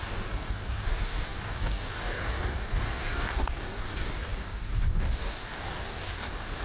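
Wind buffeting the microphone: a steady rumbling rush that swells about four and a half seconds in, with a few faint clicks.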